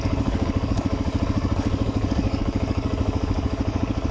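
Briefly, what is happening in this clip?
Dirt bike engine running steadily under way from the rider's own bike.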